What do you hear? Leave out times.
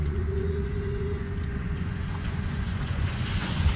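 A car passing on the paved road alongside.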